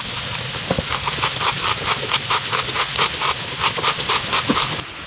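Hand-turned 25 mm wood auger bit boring into a thick slab of deadwood, its cutting edge shaving the wood in quick, rhythmic scraping strokes about four a second that stop about five seconds in.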